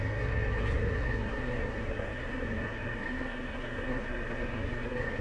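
MLAY RF radio-frequency skin-tightening machine switched on and running: a steady low hum with a faint constant high whine. A light tap comes about half a second in.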